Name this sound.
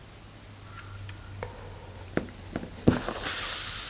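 paper towel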